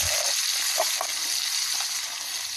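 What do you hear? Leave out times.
Bamboo worms sizzling in hot oil in a small pan over a wood fire. The sizzle starts suddenly as they go into the oil and eases off slowly, with a few low bumps from handling.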